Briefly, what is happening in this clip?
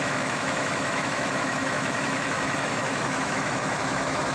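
Stationary engine running steadily, belt-driving a flour mill (atta chakki) as it grinds grain; a continuous mechanical drone with a knocking beat.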